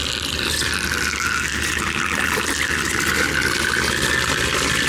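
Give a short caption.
A strong stream of water gushing from a PVC pipe outlet and splashing onto tiles and wet ground, pushed by a homemade electric pump.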